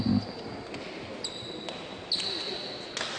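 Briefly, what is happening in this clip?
Basketball shoes squeaking on a hardwood court: short, high squeals here and there over a faint hall murmur.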